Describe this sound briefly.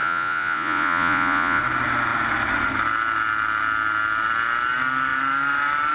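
Onboard sound of a TaG racing kart's 125cc two-stroke engine at racing revs. Its pitch climbs and falls several times.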